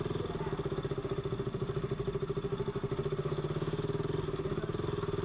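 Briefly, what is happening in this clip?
A single-cylinder KTM motorcycle engine running at a steady speed, with a fast, even pulsing.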